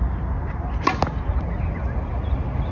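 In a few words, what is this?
tennis racket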